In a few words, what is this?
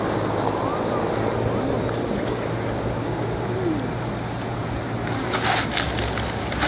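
insects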